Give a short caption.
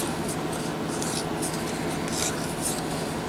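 Hand tap being turned with a T-handle tap wrench, cutting threads in a 6061 aluminium block for a 1/2-13 Helicoil insert. It gives scattered small scraping creaks and sharp ticks as the tap cuts, over a steady background hum.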